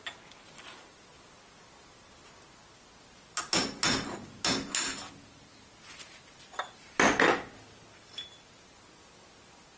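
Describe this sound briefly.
Metal-on-metal clinks and knocks from a screwdriver prying worn seals out of a vehicle's axle bearing flange, the flange knocking against a steel bench vise. They come in several short bunches with pauses between.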